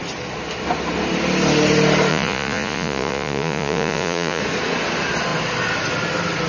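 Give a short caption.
Road vehicles passing.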